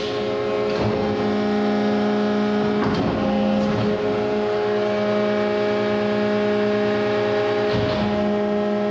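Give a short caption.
Horn hydraulic CNC tube bender running through a tight-radius bend on 4-inch stainless tube: a loud, steady hum of even pitch.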